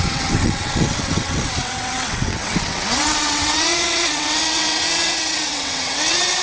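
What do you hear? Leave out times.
Small .11 nitro glow engine of a Kyosho Nitro Blizzard radio-controlled tracked vehicle running on the move, its whine rising and falling with the throttle. Several times it dips sharply and climbs back.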